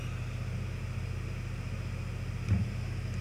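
Steady low hum of a bench fan running, with a single brief thump about two and a half seconds in.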